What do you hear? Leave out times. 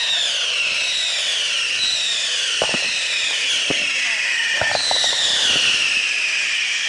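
A Bolognese-style fireworks battery firing a rapid volley of rockets from the ground: many overlapping whistles, each sliding down in pitch, over a constant rushing hiss. A few sharp cracks are scattered through the volley.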